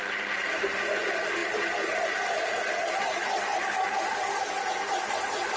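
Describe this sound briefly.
National Multi Chopper electric blender running at a steady speed, blending milk, banana, soaked oats and almonds with ice.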